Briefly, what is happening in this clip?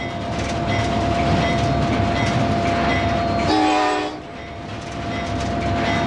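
Diesel locomotive air horn, heard close up from the locomotive, blowing a series of long, steady chords with short breaks between them as the train approaches grade crossings, over the rumble of the moving train.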